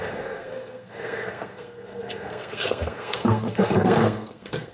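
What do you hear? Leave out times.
A dog snuffling and breathing as it moves around close by.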